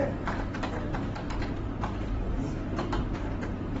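Irregular clicking of laptop keyboards as people type, a quick patter of key taps with brief gaps.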